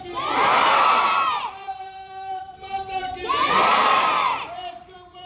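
A crowd of schoolchildren chanting in call-and-response. A single voice calls a long drawn-out line, and the children answer with a loud shout in unison. This happens twice, about three seconds apart.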